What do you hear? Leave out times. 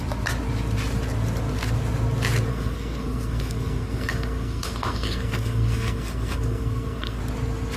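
Light clicks and knocks of PVC pipe fittings being handled and pushed onto the ends of a PVC pipe, a handful of them scattered through.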